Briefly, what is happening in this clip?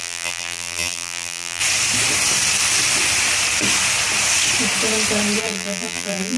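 Garlic paste and cumin seeds sizzling hard in hot oil in a kadhai, stirred with a wooden spatula that scrapes and taps the pan now and then.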